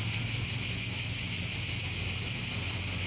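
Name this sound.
insects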